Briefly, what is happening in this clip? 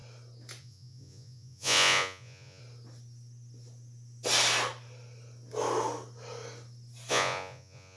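A man breathing hard from heavy lifting.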